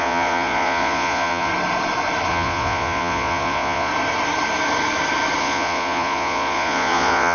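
Hand-held hair dryer running steadily: an even rush of air with a thin, steady whine.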